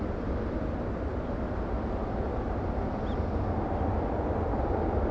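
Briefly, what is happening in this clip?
Airbus A320 jet engines at takeoff power.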